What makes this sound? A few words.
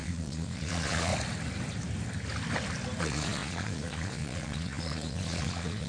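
wind and waves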